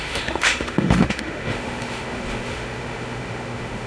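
A few sharp knocks and bumps in the first second and a half, the loudest just after one second, as the camera is handled and set in place; then a steady low hum of room tone.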